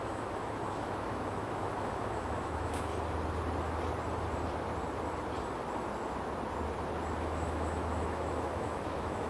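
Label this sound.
ambient noise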